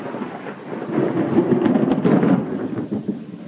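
Thunder from a close lightning strike: a loud, crackling rumble that swells about half a second in and dies away near the end, over falling rain.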